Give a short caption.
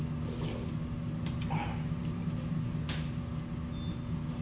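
Eating at the table: scattered light clicks and taps of a spoon and chopsticks against brass bowls of beef bone soup, over a steady mechanical hum.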